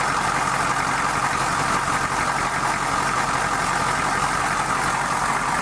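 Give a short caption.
The 6.2-litre Detroit Diesel V8 of a 1984 M1008 Chevrolet pickup idling steadily, with a fast, even pulse.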